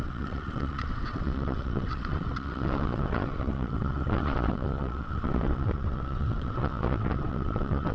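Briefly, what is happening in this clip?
Heavy wind buffeting the microphone of a bicycle on a fast downhill descent, with a steady high hum throughout and a few brief knocks.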